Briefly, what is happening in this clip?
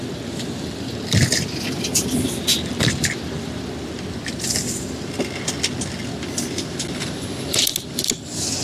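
Steady city street and traffic hum heard from a moving bicycle, with sharp clicks and rattles from the bike jolting over the paving.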